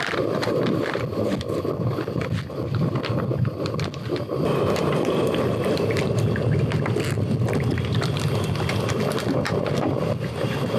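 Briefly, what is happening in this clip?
A pot of broth simmering steadily, with chopsticks now and then clicking against the metal pot.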